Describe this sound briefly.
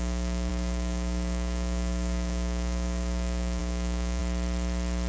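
Steady electrical mains hum in the audio feed: a low, unchanging buzz with evenly spaced overtones and no variation in pitch or level.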